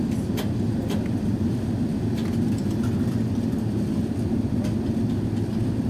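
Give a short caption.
Steady low rumble of engine and airflow noise heard inside the cabin of an Airbus A380 airliner on its approach to land.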